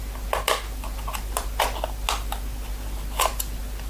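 Sharp plastic clicks, about six spread over a few seconds and the loudest near the start, as a thin pry tool works along the seam of a TP-Link XZ000-G3 GPON ONT's plastic case and its snap-fit clips click loose.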